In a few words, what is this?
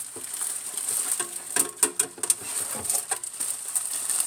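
plastic bag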